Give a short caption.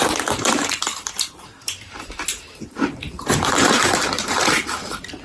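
A crisp packet of peanut puffs crinkling as it is handled and a hand reaches inside, in two spells of irregular rustling.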